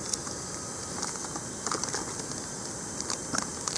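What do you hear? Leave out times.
Rainforest ambience: a steady high insect hiss.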